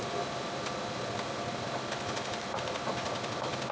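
A chef's knife tapping on a plastic cutting board: a handful of short chopping strokes in the second half, the last near the end loudest, over the steady hum of a fan.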